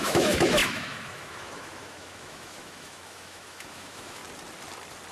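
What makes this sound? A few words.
gunfire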